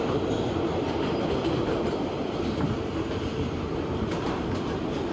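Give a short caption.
New York City Subway 7 express train running at speed, heard from inside the car: a steady, loud rumble of wheels on rail with a level whine and occasional sharp clicks.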